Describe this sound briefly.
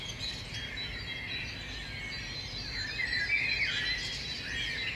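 Many wild birds chirping and calling at once, a dense chorus of short chirps and trills with a thin steady high tone behind them.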